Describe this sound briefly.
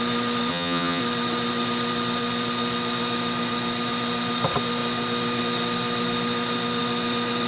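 Homemade 3D printer running mid-print: a steady electrical hum.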